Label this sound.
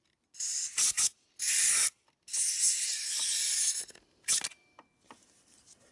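air blow gun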